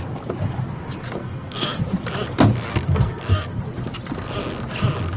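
Boat under way at trolling speed: low rumble of the twin 250 hp outboards mixed with wind, with several short bursts of hiss in the second half and a sharp knock just before the middle.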